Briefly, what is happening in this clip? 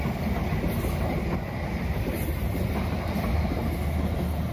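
Passenger train coaches rolling past at close range: a loud, steady rolling noise of steel wheels on the rails.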